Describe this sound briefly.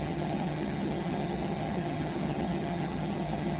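Bosch Serie 4 front-load washing machine spinning its drum with a steady motor hum.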